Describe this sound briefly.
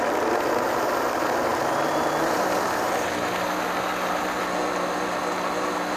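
Countertop blender motor running, pureeing grilled pineapple with sweetened condensed milk and vanilla paste into a smooth base.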